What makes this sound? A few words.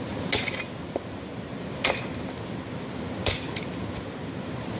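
pickaxe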